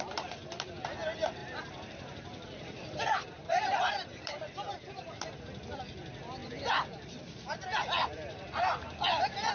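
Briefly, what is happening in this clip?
Short, irregular bursts of men shouting and calling from kabaddi players and spectators, with a few sharp knocks, over a steady low hum.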